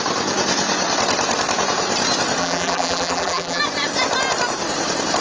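Motorised cotton carding machine running with a fast, steady rattle as it fluffs cotton for quilt filling.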